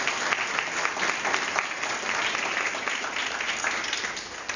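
Audience applauding: many hands clapping at once in a dense, steady patter, tapering off near the end.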